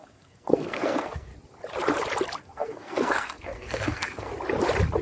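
Bare feet wading through a shallow rainwater puddle: a steady run of splashing, sloshing steps, starting just under half a second in.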